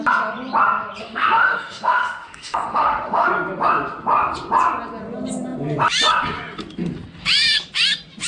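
A dog barking repeatedly, about two barks a second, then quick high chirping calls from caged wild birds over the last few seconds.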